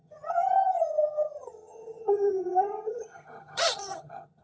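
Alaskan Malamute puppy howling, one long 'talking' call of about three seconds that starts high and slides down in pitch in steps. About four seconds in there is a short squeak from a rubber squeaky toy.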